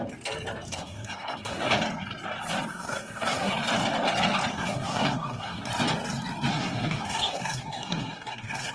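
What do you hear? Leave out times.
Mahindra 475 DI tractor's diesel engine running as it pulls a trolley, the sound rising and falling in level, with frequent sharp ticks.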